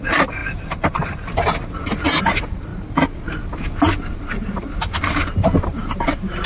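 Handling of kitchen items during sandwich assembly: scattered knocks, taps and rubbing or scraping. The sharpest knocks come about half a second, two and three and a half seconds in.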